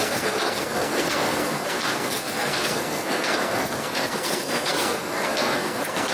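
Plastic bag-making machines running: a steady mechanical clatter of repeated knocks, a few a second, over a constant whir.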